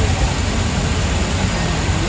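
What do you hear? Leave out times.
Steady low rumble and hiss of outdoor background noise, with faint, indistinct voices of people mixed in.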